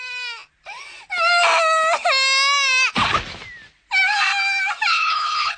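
A child wailing and crying: a string of high cries that bend up and down, some short, some held over a second, with short noisy rushes between them.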